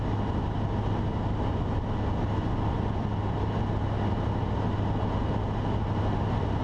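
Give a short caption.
Light aircraft's engine and propeller running at a steady drone, heard loud from inside the cockpit.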